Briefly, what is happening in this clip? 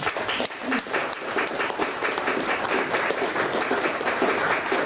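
Audience applauding, many hands clapping together.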